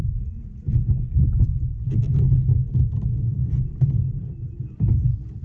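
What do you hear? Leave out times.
Kayak hull and gear knocking and rumbling heavily into a kayak-mounted camera as the angler sits down and fights a hooked fish, with scattered sharp clicks throughout.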